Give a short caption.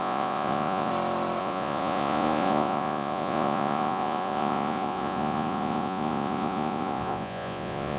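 Corvette C7 Stingray's 6.2-litre LT1 V8 held at high revs during a burnout, rear tyres spinning in smoke.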